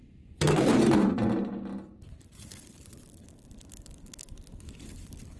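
A sudden loud thud-like burst about half a second in, dying away over a second and a half, then an open wood fire crackling under a large cooking pot with many small irregular pops.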